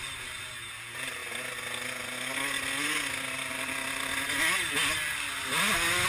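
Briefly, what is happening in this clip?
A 2012 KTM 150 SX single-cylinder two-stroke motocross engine being ridden hard. Its pitch climbs in quick repeated sweeps through the gears and drops off again and again, with a few loud full-throttle stretches and occasional sharp knocks.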